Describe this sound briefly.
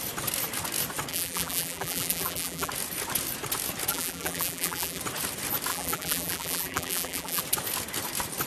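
Noda stationary petroleum engine running steadily, with a rapid, even mechanical clicking from its running gear.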